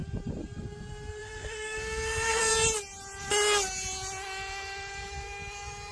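Traxxas 4-Tec nitro RC car's small two-stroke glow engine screaming at high revs during a flat-out speed run. It grows louder as the car approaches, breaks off briefly as it passes about two and a half seconds in, then carries on as a steady, slightly lower whine that slowly fades as the car moves away.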